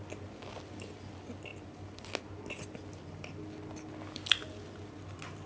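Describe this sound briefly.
Close-up chewing and biting of a lettuce wrap of grilled meat.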